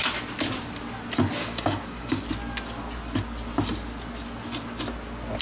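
Scattered light clicks and taps, about ten of them, from gloved hands handling things on a workbench, over a low steady hum.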